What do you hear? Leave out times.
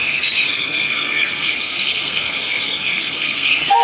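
Small songbirds chirping and singing.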